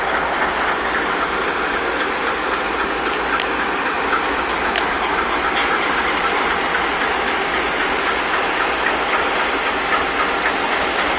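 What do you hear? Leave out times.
Pair of GE U20C diesel-electric locomotives idling while stopped: their 12-cylinder diesel engines give a loud, steady running sound.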